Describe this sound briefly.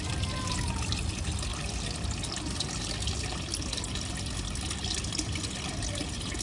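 Steady trickle of running water into a garden pond, an even splashing hiss that never stops.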